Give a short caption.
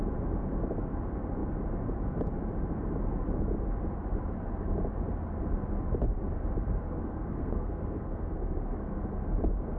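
A car engine running steadily at constant speed: an even low rumble that neither rises nor falls.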